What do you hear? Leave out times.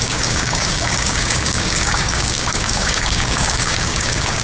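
Light rain falling steadily, heard from inside an apartment: a faint, even hiss dotted with many fine drop ticks.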